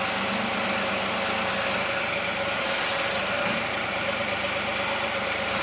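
John Deere compact tractor's diesel engine running steadily at about 1,000 RPM idle, driving a newly fitted higher-flow hydraulic pump that is primed and working the loader. A brief high hiss comes about two and a half seconds in.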